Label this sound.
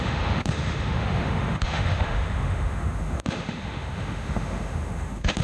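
fireworks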